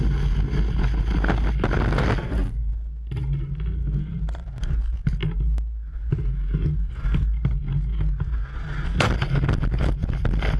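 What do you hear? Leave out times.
Wind buffeting the microphone of an action camera mounted on a skier's skis, a heavy steady rumble, with the skis scraping and clattering over snow in many sharp knocks.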